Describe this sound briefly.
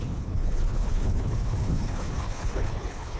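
Skis sliding and scraping over spring corn snow, a hiss that swells and eases several times, with wind buffeting the microphone in a steady low rumble.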